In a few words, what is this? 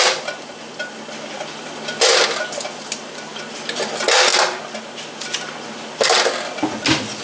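pepper mill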